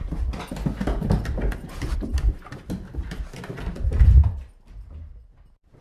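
Golden retriever running down wooden stairs: a rapid, uneven patter of paw footfalls with sharp clicks, and the heaviest thud about four seconds in. After that only a few lighter steps follow.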